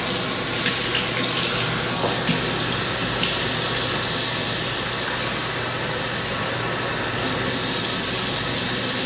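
Kitchen faucet running a steady stream of warm water into a measuring cup, then shut off near the end.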